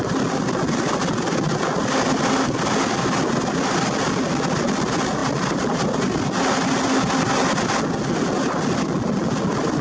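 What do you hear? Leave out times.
Passenger trains running past on the line: a steady, loud rush of wheels on rail.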